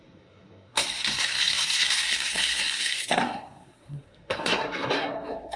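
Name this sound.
welding arc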